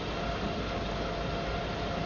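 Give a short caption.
Deutz-Fahr KM 22 CR mower running steadily as it cuts standing grass, its drive giving a steady whine over the tractor engine's drone.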